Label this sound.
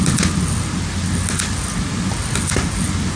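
phone screen tap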